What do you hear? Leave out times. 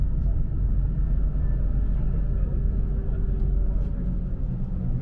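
Engine drone and road rumble inside a moving bus cabin.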